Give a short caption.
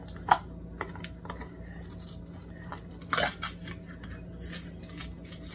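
Spoon scraping mayonnaise out of a large jar, a few short scrapes and knocks.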